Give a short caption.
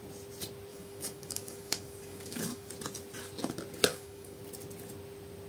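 Hands handling slime and plastic packaging, making irregular sharp clicks and snips, some in quick clusters, over a steady hum.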